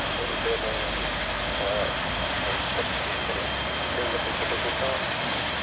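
ATR-72 turboprop engine running steadily on the ground: a constant rushing noise with a thin high whine over it, no change in pitch or level.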